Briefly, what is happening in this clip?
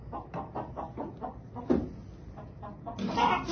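Indian ringneck parakeets calling in an aviary.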